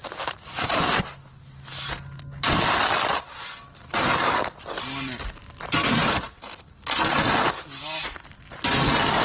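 Steel flat shovel scraping and scooping roof gravel off a built-up flat roof, super loud, in about six gritty strokes roughly a second and a half apart, with loose rock rattling as it is pushed and tossed.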